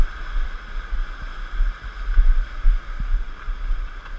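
River rapids rushing as a steady hiss, under irregular low thumps and rumble on the microphone from the camera being carried over rock.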